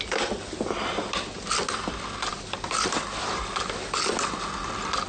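Rotary telephone being dialled: sharp clicks as the dial is wound round, each followed by a short whirring run as it springs back, number after number.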